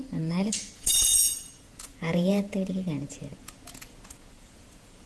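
A steel spoon clinks once, sharply, about a second in, with a short high metallic ring, as it is handled over a steel tumbler while an egg is being cracked.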